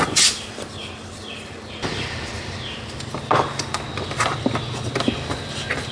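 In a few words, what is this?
rooster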